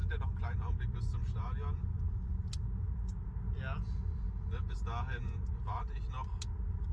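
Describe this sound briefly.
Steady low rumble of road and engine noise heard from inside the cabin of a car being driven, with quiet talk in between.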